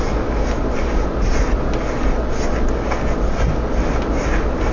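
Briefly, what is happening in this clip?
Spatula scraping and stirring a crumbly mix of baking soda powders and melted oils in a bowl.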